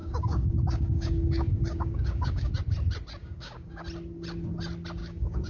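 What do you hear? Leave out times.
Chukar partridge calling.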